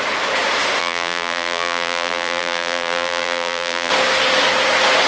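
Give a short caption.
Ceccato tunnel car wash running: a steady hiss of water spraying from the nozzles over the car.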